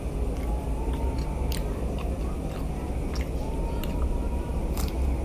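Crunchy bites and chewing of a raw napa cabbage leaf, a scatter of short sharp crunches, over a steady low rumble.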